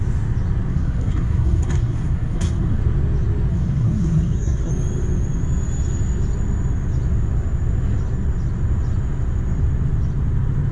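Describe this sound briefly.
A car engine idling close by, a steady low rumble.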